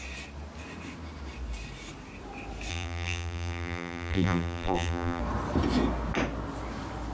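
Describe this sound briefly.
An old wooden hand plane and its bar clamps handled on a wooden workbench.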